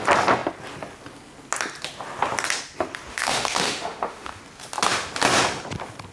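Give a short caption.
Carbon-fibre vinyl wrap film being worked onto a car hood: an irregular run of short scraping and crinkling strokes from a soft squeegee on the wet film and the backing liner being peeled away.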